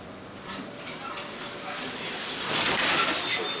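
Schindler elevator cab sounds: a low hum that swells into a rushing hiss, loudest about three seconds in, with a thin high beep starting near the end.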